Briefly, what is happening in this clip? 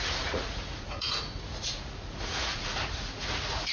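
Fabric rustling as a winter coat and scarf are taken off and handled at a coat rack, with a few light clicks and knocks.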